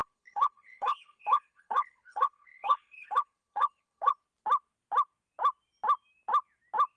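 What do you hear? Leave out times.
A bird call repeated over and over.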